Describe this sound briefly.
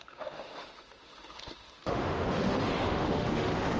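Paddle strokes and light splashing of a packraft on flowing river water.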